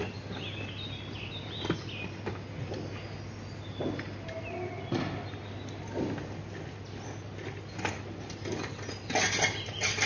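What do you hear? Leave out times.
Long-handled garden hoe scraping and chopping through soil and weeds in faint, irregular strokes. Small birds chirp now and then, over a steady low hum.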